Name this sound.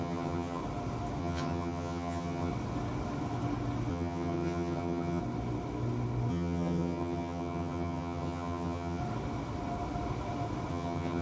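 deep frying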